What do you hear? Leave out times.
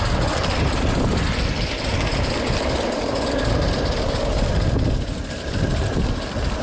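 A Gauge 1 (1/32 scale) model locomotive running on garden railway track.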